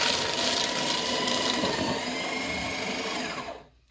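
Aurora AS890C paper shredder running, its cutters chewing through sheets of paper held together with staples. The motor cuts out near the end once the paper has gone through.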